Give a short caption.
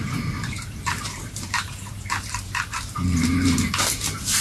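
Crumpled aluminium foil crinkling and crackling as it is handled, with scattered small clicks and knocks.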